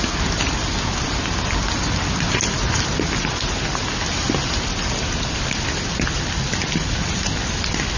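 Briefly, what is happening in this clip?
Light rain: a steady soft hiss with scattered, irregular drops ticking.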